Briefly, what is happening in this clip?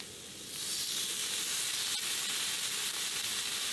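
Slices of raw pork belly frying on a hot domed grill pan, with a steady sizzle. The sizzle starts suddenly as the first slice goes onto the pan.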